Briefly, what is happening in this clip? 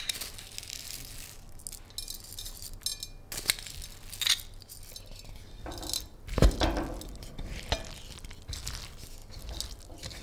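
A wooden spoon stirs and scrapes cooked rice in a ceramic bowl, with knocks and clatter.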